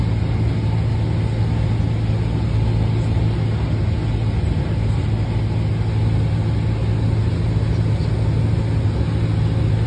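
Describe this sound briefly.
Cessna 172's piston engine and propeller droning steadily, heard from inside the cabin in flight.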